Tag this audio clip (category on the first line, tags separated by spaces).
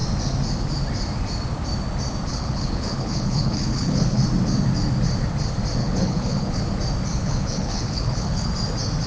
Soundscapes > Nature
data-to-sound alice-holt-forest raspberry-pi field-recording weather-data soundscape artistic-intervention phenological-recording natural-soundscape modified-soundscape sound-installation Dendrophone nature